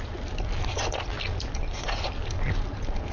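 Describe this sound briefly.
Mouth sounds of eating braised lamb leg bones: sucking and slurping marrow from the bone ends, and biting and chewing meat off a bone, with many wet clicks.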